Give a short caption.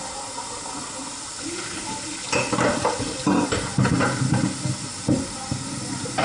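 Kitchen faucet running steadily into a sink while dishes are washed by hand, with scattered clinks and knocks of plates, pans, glasses and mugs being handled, in small clusters.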